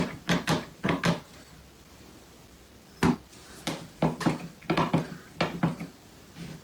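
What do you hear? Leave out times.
Stanley one-handed trigger bar clamps being squeezed tight onto a stack of plywood, giving faint quick clicks with each pump of the trigger.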